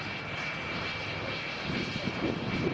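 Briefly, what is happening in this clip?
Engines of a four-engined propeller airliner running steadily.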